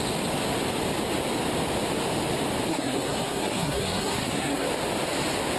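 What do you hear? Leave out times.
Airflow rushing over the wing-mounted camera's microphone as a tandem hang glider glides in low to land.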